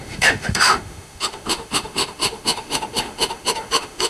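Large tailor's shears cutting through cotton fabric on a table. After two louder clicks at the start comes a regular run of short snips, about four to five a second.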